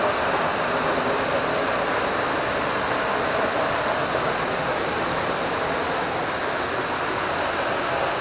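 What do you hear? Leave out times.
Waterfall pouring off a rock ledge into a pool, a steady rush of falling water that slowly grows fainter.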